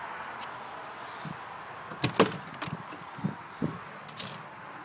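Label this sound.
door latch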